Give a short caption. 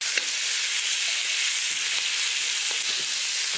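Fish heads frying in hot oil: a steady sizzle with small scattered pops.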